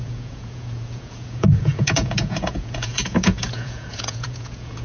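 A plastic glue bottle set down on the craft mat with a single sharp knock about one and a half seconds in, followed by a quick run of light clicks and taps as small card pieces are handled, with a few fainter taps near the end.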